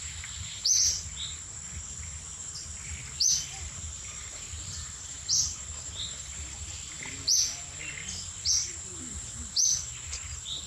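Forest ambience: a bird gives a short, sharp, high chirp six times, about every two seconds, over a steady high-pitched tone and a low background rumble.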